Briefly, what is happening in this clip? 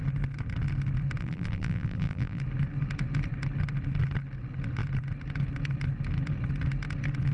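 Steady wind rushing over the microphone of a camera riding on a moving road bike.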